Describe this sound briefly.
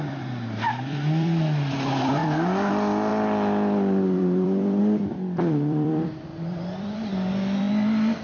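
Rally car engines driven hard, one car after another. Each engine note climbs steeply and drops back in steps as the car shifts up. Between the climbs it falls and rises again as the throttle is lifted and reapplied.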